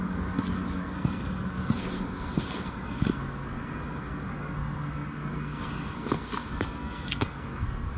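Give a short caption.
Sneaker footsteps tapping and scuffing on a concrete driveway in scattered, irregular steps, over a steady low motor hum.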